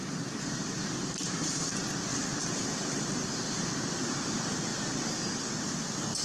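Steady outdoor background hiss, broken by one brief sharp high sound about a second in and a short run of high squeaks near the end.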